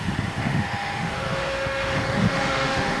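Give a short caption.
Electric RC aeroplane motor and propeller giving a steady whine in flight, heard from an airborne camera.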